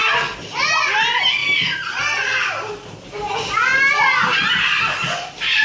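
Toddlers playing together: high-pitched children's voices calling out and chattering, with excited calls that swoop up and down in pitch.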